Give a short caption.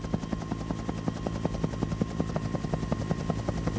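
Helicopter rotor and engine, heard from aboard: a rapid, even chopping over a steady turbine whine.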